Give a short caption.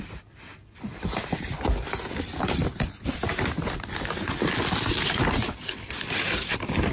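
Paper shopping bag crinkling and rustling as it is handled, with scattered taps and scrapes.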